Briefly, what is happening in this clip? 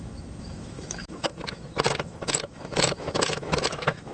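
Keyway broach being pushed through a steel bore by a press ram.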